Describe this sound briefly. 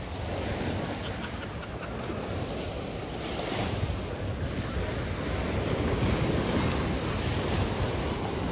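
Small waves breaking and washing up on a sandy beach.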